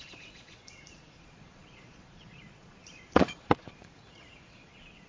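Two quick slashes of an SOG field knife into a ballistic scarf draped over a target board, sharp strikes about a third of a second apart, past the middle. The blade cuts through the scarf: it is not slash-proof.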